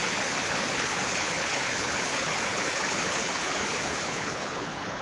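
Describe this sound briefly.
The Yauzlar, a mountain stream, rushing down over boulders in small cascades.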